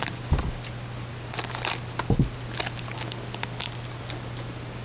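Hockey card pack wrapper crinkling and cards rustling as they are handled: a string of short crackles and clicks, loudest about two seconds in, with a soft thud just after.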